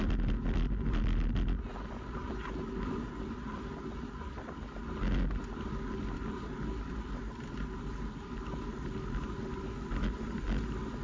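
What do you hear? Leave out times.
Wind rushing and buffeting over a bike-mounted camera's microphone, mixed with road-bike tyre noise, while riding in a group at speed. A faint steady whine sits under the noise.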